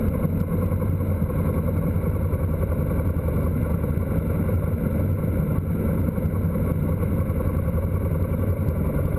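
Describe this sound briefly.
Motorcycle engine running steadily at an even cruising speed, heard from a camera mounted on the bike, with wind noise over it.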